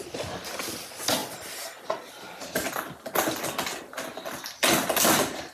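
Close-up scattered rustling and scraping with light clicks and taps, with a louder rustle about four and a half seconds in.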